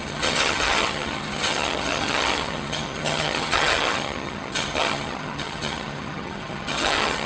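Ferrets scrambling in a wire cage, their claws scraping and rattling on the wire in about five short, noisy bursts.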